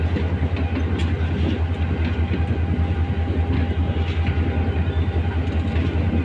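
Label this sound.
diesel locomotive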